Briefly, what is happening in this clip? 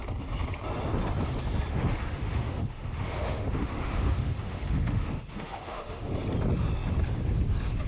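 Downhill mountain bike descending a dirt trail at speed: steady wind rush on the action-camera microphone over tyre noise on dirt, with the bike rattling over bumps.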